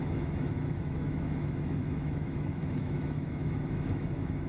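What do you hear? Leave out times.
Cabin noise inside a Boeing 737-800 taxiing after landing: the CFM56 engines running at idle, a loud steady drone with a low hum.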